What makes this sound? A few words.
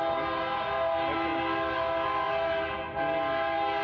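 train horn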